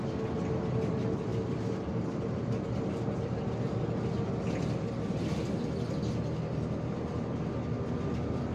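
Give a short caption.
Inside a moving trolleybus: a steady low rumble of the running vehicle with a faint electric-motor whine and rattling of the body.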